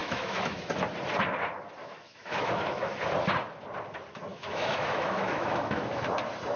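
Curved formwork being stripped off a freshly cast round concrete column: the form sheets scrape and rattle against the concrete, with scattered knocks.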